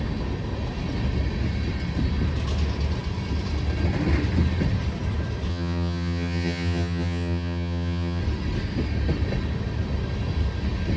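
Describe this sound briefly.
A freight train of tank cars rolling past close by: a steady rumble of steel wheels on rail, with a clickety-clack of wheels over the rail joints.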